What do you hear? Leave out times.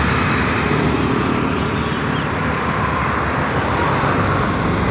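Road traffic noise.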